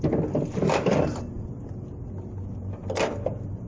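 Old John Deere two-cylinder tractor engine turned over by hand at its flywheel. There are irregular knocks in the first second or so and two short sharp puffs, about a second in and about three seconds in, and the engine does not catch.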